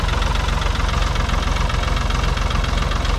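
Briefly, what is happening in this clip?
1970 Ford 3000 tractor's three-cylinder diesel engine running steadily.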